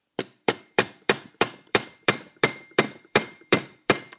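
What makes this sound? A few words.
hammer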